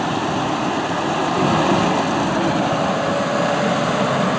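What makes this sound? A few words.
tractor engine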